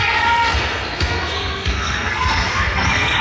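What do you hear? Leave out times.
A basketball bouncing repeatedly on a hardwood gym floor as it is dribbled up the court, with players and spectators calling out in the echoing gym.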